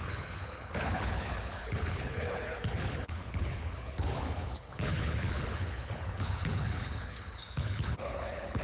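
A basketball bouncing on a hardwood gym floor, with repeated sharp knocks, sneakers squeaking briefly and footsteps as a player runs in for a dunk attempt.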